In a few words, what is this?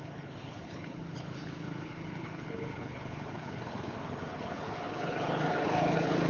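vehicle engine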